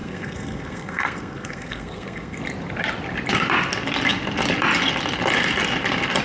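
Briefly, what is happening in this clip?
A squeeze bottle of teriyaki sauce spurting as it is pressed.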